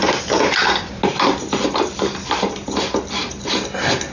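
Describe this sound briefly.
An LED light bulb being handled and screwed into a ceiling lamp socket: a run of small, irregular clicks and scrapes.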